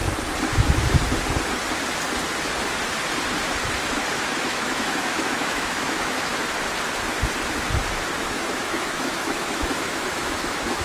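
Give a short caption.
Heavy rain pouring steadily on trees and ground, with water streaming off the edge of a porch roof.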